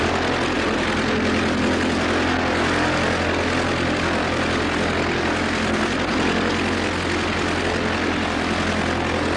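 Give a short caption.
Propeller biplane's piston engine running steadily in flight.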